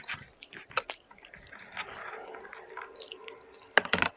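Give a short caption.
A person eating close to the microphone: chewing and biting food, with many short sharp mouth clicks.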